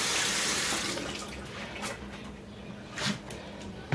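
Kitchen tap running into a steel sink as a fish is rinsed, the water stopping about a second in. Faint handling noises follow, then two sharp knocks near the end.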